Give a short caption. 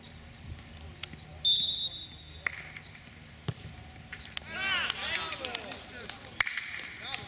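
Outdoor football pitch sound: players' shouts and calls.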